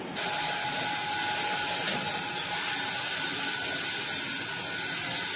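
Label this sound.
compressed air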